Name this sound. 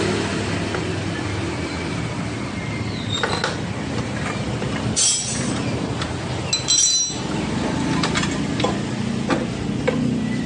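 wrench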